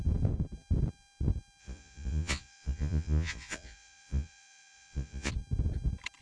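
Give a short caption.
Wind buffeting the microphone in irregular gusts, with a steady faint whine from a faulty microphone underneath.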